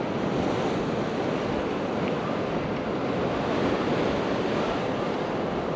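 Sea waves washing steadily, with wind buffeting the microphone.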